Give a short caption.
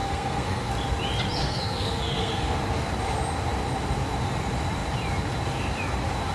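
Garden ambience.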